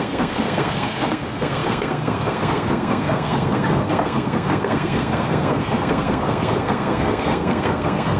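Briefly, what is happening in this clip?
Train ride aboard a passenger carriage hauled by a Bagnall saddle tank steam locomotive.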